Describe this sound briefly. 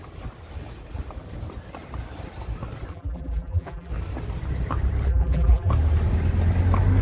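Street sound.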